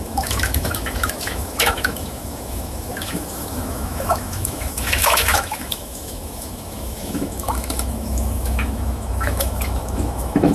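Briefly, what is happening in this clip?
Pond water splashing and dripping in short irregular bursts, mixed with knocks and rustles of fishing gear being handled.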